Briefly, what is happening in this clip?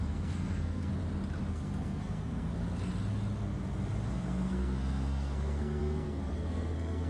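A motor vehicle's engine running steadily with a low hum.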